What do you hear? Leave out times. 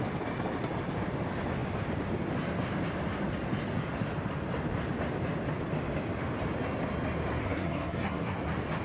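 Freight train rolling past at close range: a steady rumble of cars, with the steel wheels clicking over rail joints.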